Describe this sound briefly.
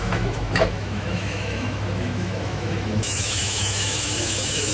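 Aluminium pressure cooker on a gas burner: a couple of light clicks as the lid is handled.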